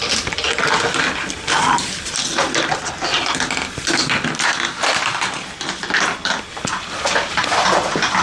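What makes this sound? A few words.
dog puzzle toy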